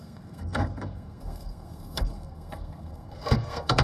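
A car's air-conditioning hose being pulled and worked loose by hand in the engine bay: a series of short scrapes, rubs and knocks as it catches on surrounding parts, the loudest cluster near the end.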